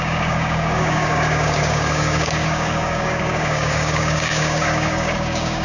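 John Deere 1023 compact tractor's three-cylinder diesel engine running steadily while working the loader grapple against a leaning tree. Two short sharp cracks come about two and a half and four and a half seconds in.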